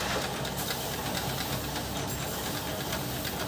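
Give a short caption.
Paddy rice seed rustling and pattering as it is scooped by hand into a small basket measure, over a steady machine-like hum.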